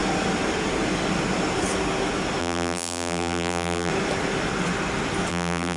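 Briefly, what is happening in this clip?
C751B metro train standing at the platform, its onboard equipment giving a steady hum over the general noise.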